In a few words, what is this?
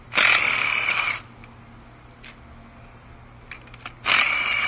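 power tool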